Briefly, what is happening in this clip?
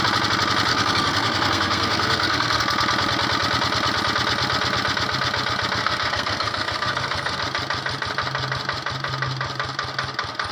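Single-cylinder diesel engine of a 7.5 kVA generator, silencer fitted, catching and firing into life.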